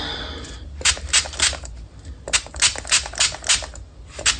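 Hand trigger spray bottle spritzing mist in quick runs of short squirts: three, then about six, then two more near the end.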